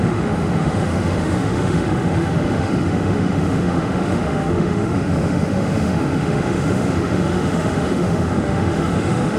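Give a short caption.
Handheld propane torch burning with a steady rushing hiss as its flame is swept over a cast iron griddle, heating the freshly oiled iron to dry it before seasoning.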